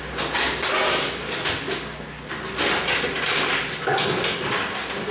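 Cardboard coupon box being handled and pulled apart by hand: scraping and rustling of cardboard in several short bouts.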